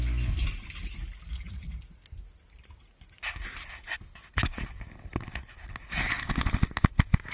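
Dishwasher wash pump humming with water spraying and splashing inside the tub, stopping abruptly under half a second in. Then trickling water and a series of clunks and rattles as the door stands open and the racks and the camera in its plastic case are handled.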